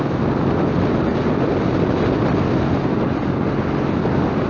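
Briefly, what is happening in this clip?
Motorcycle engine running steadily at highway cruising speed under continuous road and wind noise.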